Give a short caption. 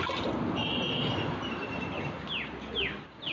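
Water splashing and being poured out of a plastic tub.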